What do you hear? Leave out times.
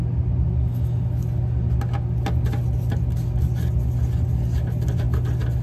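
A steady low machine hum throughout.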